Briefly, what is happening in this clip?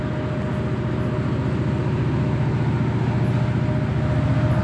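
Diesel freight locomotives approaching and passing close, their engine drone growing steadily louder, with a steady whine over the rumble.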